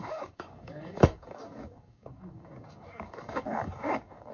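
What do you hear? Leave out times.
Cardboard gift box and its packaging being handled and opened: rustling and tearing, with a few sharp taps or snaps.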